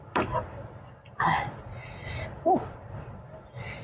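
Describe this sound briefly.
Close-up eating sounds from a bowl of seblak soup: slurping and chewing.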